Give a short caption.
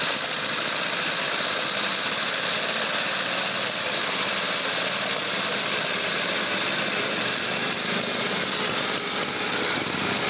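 Veteran motorcycle engines running.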